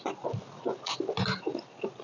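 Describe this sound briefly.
Close-miked eating: a dense, irregular run of wet chewing and lip-smacking as a man eats rice and boiled bamboo shoot by hand.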